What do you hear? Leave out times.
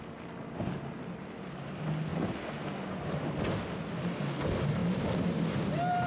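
Outboard engines of a center-console boat running hard through rough inlet chop: a steady engine drone, with the hull slamming and spray crashing onto waves several times.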